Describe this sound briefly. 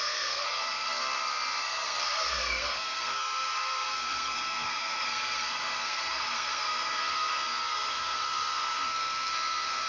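Electric-driven hydraulic pump of a 1/12-scale RC4WD Earth Digger 4200XL excavator running with a steady, high-pitched whine as the boom and bucket are cycled to bleed air from the hydraulic lines.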